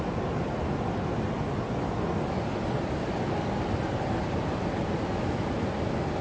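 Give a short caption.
Fast river current rushing and breaking over rocks: a steady, loud wash of water noise with no let-up.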